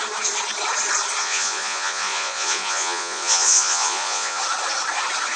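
Steady rushing din of a crowded underground railway platform with a train standing at it, with a brief louder hiss about three and a half seconds in.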